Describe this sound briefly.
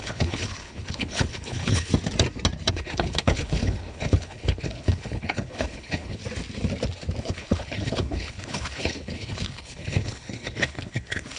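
Irregular knocking, scraping and rustling with a low rumble throughout, the handling noise of asphalt shingles and a handheld camera being moved about close to the microphone.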